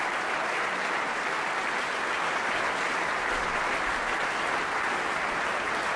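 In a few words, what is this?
applause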